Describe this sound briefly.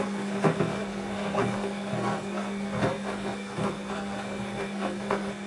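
Bosch WAB28220 front-loading washing machine turning its drum through one wash stroke. The motor hums steadily while the wet laundry tumbles and sloshes with irregular thuds.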